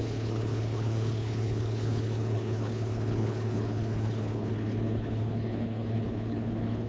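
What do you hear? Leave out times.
Gleaner combines running in the field: a steady engine drone under the noise of crop going through the machine.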